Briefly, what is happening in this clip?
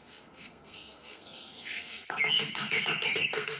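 Birds chirping and twittering.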